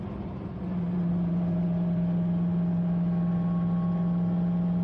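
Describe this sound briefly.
An old car's engine heard from inside the cabin while driving, a steady low drone.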